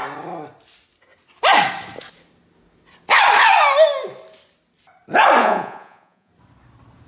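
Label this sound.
dog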